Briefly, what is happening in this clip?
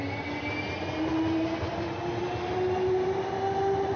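Houston METRORail light-rail trains passing at close range: a low rumble of wheels on the rails under a steady electric whine that slowly rises in pitch, the traction motors pulling away.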